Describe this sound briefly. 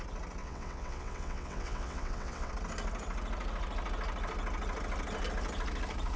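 Ford 550 backhoe's diesel engine running.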